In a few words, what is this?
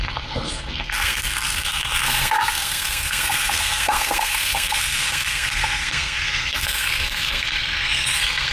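frying pan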